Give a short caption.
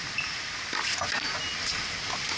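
Tennis on an outdoor hard court: scattered short taps and pops of the ball bouncing and being struck by rackets, plus footwork on the court.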